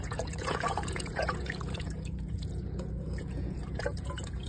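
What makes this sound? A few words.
water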